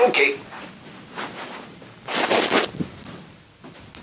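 Handling noise of a camera being grabbed close up: a loud rustling scrape about two and a half seconds in, then a sharp click.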